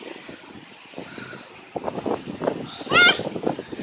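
Bare feet bouncing on an inflatable jumping pillow: a run of irregular dull thuds on the air-filled cushion, with a short high-pitched squeal about three seconds in, the loudest sound.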